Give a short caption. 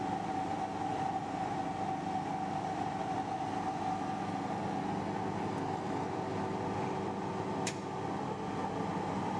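Denford Viceroy 280 VS variable-speed lathe running under power with a steady mechanical whine.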